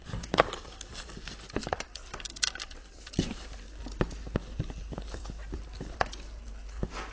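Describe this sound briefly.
Masala muri (spiced puffed rice) being chewed and crunched close to the microphone, with irregular crisp crackles and clicks throughout.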